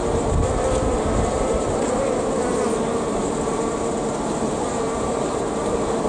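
A crowd of honeybees on an open brood frame buzzing, a steady hum that wavers a little in pitch. A brief low thump comes about half a second in.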